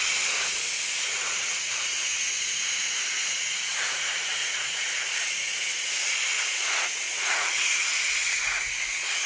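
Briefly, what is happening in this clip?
Garden hose spray nozzle hissing steadily as the water showers onto leafy plants.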